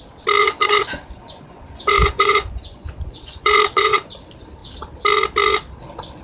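Phone ringback tone heard through a mobile phone's speaker: a double ring repeating five times about every second and a half, with the call going unanswered.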